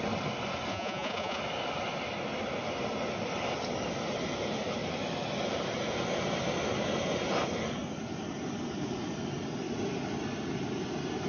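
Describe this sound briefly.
Gas burner running steadily under a pot of gun-bluing solution.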